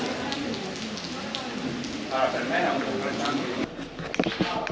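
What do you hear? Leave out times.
Indistinct voices of people talking.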